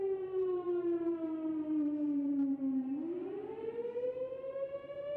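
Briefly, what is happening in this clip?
Thunderbolt 1000 outdoor warning siren sounding a wail in a test.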